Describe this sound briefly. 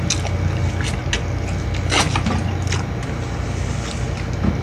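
Mouth sounds of people eating rice and stew by hand: irregular wet chewing and lip-smacking clicks, scattered through, over a steady low hum.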